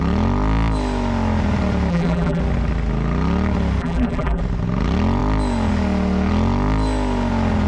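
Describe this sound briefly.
Polaris RZR Pro XP's turbocharged twin-cylinder engine, just started and breathing through a 3-inch RPM Powersports Monster Core stainless exhaust, idling and being revved in short throttle blips, several quick rises and falls in pitch in groups of two or three.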